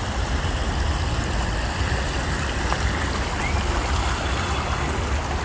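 River water rippling and lapping around a kayak in a brisk current, with wind buffeting the microphone in a steady low rumble.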